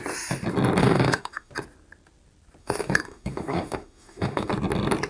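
Plastic propeller spinner cone being pushed and twisted by hand onto its backplate over the propeller hub of a foam RC airplane, making several short, faint scraping and rubbing sounds.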